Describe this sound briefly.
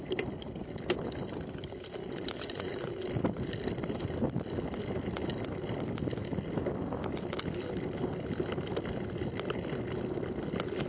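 Mountain bike riding fast over a rough grassy dirt track: a steady rush of wind on the microphone and tyre rumble.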